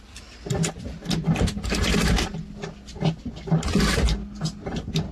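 Industrial lockstitch sewing machine stitching ribbed knit fabric in short start-and-stop runs, a low hum with rapid needle clicks. It starts about half a second in.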